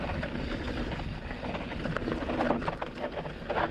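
Canyon Torque full-suspension mountain bike rolling down a dry dirt trail: tyres crunching over dirt and roots, with irregular rattles and knocks from the bike over the bumps.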